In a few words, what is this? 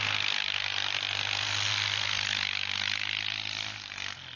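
ATV engine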